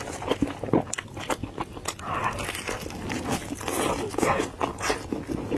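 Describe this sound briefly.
Close-up chewing and biting into a sauce-coated fried chicken drumstick: a dense, irregular run of crisp crackles and clicks from the breading between the teeth.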